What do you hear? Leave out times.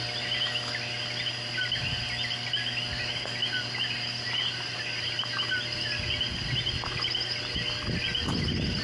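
Dense night chorus of coquí frogs, many short two-note "co-QUI" calls rising in pitch and overlapping without a break, over a steady high-pitched tone.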